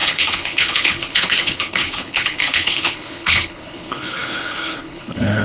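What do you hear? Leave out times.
Typing on a computer keyboard.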